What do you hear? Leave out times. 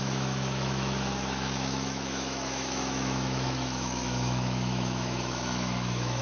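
Tractor diesel engines working flat out under heavy load in a tractor tug-of-war, a steady drone with small shifts in pitch.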